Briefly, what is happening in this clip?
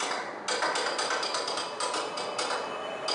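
Hammer tapping on metal.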